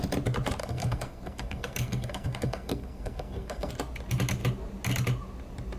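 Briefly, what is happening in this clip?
Typing on a computer keyboard: quick, irregular runs of key clicks with short pauses, a few strokes louder than the rest.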